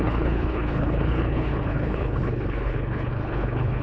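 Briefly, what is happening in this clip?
Small motorbike engine running steadily as it carries a rider along a narrow path, a continuous low hum.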